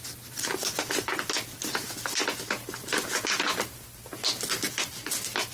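A tan plastic MRE (Meal, Ready-to-Eat) pouch being torn open by hand, a string of irregular crinkles and tearing crackles with a short lull about three and a half seconds in.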